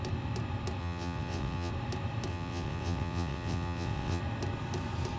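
Diesel heater burner running on the bench: the fuel dosing pump ticks steadily about four times a second over the steady whir of the combustion blower fan, with a thin steady whine.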